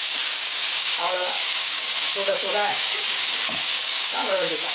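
Masala-coated fish pieces shallow-frying in hot oil in a pan: a steady, loud sizzle, the fish still cooking.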